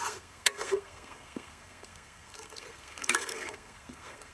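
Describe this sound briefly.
Spatula stirring a thick paste in a metal wok.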